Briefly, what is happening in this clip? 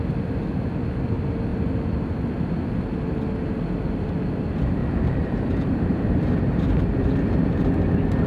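Cabin noise of an Airbus A321 landing: a steady rush of engine and airflow during the flare.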